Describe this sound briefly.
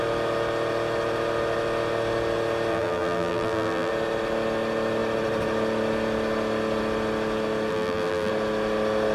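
Yamaha Tracer 900's three-cylinder engine through a Scorpion exhaust, heard from the rider's seat.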